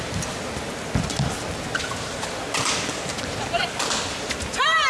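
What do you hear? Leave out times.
Badminton rally: sharp, scattered racket-on-shuttlecock hits over the low hum of an arena crowd.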